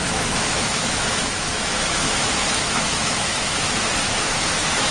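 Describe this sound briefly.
Heavy rain mixed with hail falling on a parking lot and parked cars, a dense steady hiss.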